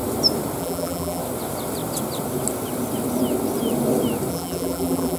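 Tree pipit singing a run of about ten short, downward-slurred notes between about one and a half and four and a half seconds in, with a single high chirp about half a second in, over a steady low rumble.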